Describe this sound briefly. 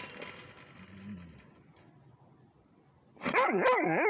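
Rhodesian ridgeback barking in three bouts, the barks wavering up and down in pitch.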